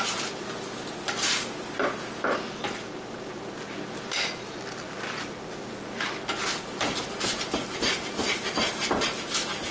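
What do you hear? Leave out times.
A plastic slotted spatula scraping and tapping around a skillet as scrambled eggs are stirred, over a faint sizzle of the eggs cooking.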